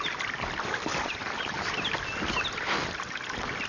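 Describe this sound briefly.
Outdoor forest ambience: a small stream trickling, with scattered footsteps on the path and short high bird chirps throughout.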